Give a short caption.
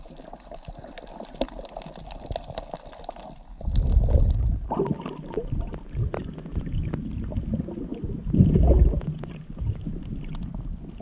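Muffled underwater sound from a camera held below the surface.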